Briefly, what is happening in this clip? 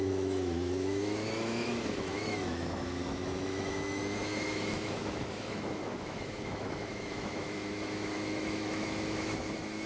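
Motorcycle engine pulling away and revving up through the first gears.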